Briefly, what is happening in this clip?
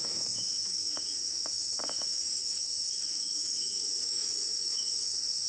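Continuous chorus of rainforest insects: an unbroken high shrill at two pitches together, with scattered faint clicks.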